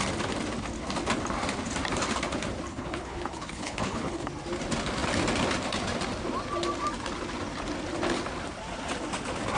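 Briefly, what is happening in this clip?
Domestic pigeons cooing in a loft, with many scattered sharp clicks and knocks.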